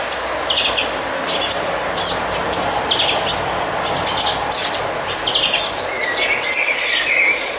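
Blue tit fledgling begging calls: short, very high-pitched chirps in quick clusters, repeating about every half second.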